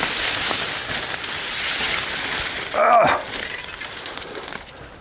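Corn leaves rustling and brushing against the camera as it pushes through the crop. About three seconds in, a short, loud pitched sound with a wavering tone cuts in briefly.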